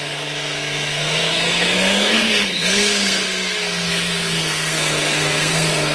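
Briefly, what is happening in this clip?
International 1086 Super Farm pulling tractor's turbocharged diesel at full throttle, hauling the sled down the track.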